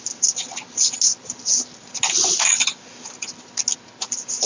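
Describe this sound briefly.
Soft, irregular scratching and rustling as binding thread is looped and pulled through paper signatures and a scallop shell cover during coptic stitching.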